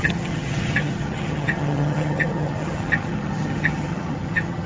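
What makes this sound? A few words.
turn signal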